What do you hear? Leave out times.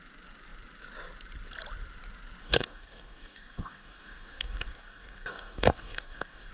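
Sea water sloshing and lapping against a camera held at the surface during a swim, with many irregular sharp slaps and clicks of water on the camera.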